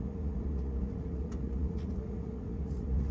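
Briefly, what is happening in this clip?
Airbus A321neo's CFM LEAP-1A engines at taxi power and the airliner rolling along the taxiway, heard inside the cabin as a steady low rumble with a constant hum.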